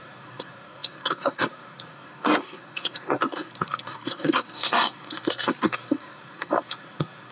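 Plastic shrink wrap crinkling as a sealed trading-card box is handled and opened: an irregular run of sharp crackles and clicks starting about half a second in, busiest through the middle.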